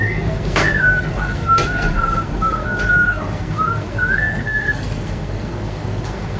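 A man whistling an idle tune, one clear note sliding up and down for about five seconds, then stopping. A light click comes about half a second in.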